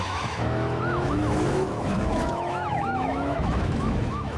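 Several police car sirens yelping at once, their quick rising-and-falling tones overlapping, over the low running of a car engine. Around the middle a long single tone slides down in pitch.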